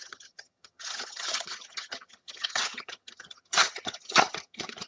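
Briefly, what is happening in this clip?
A 2013 Inception football card pack's wrapper being torn open and crinkled by hand, in irregular bursts of crackling with short pauses between them.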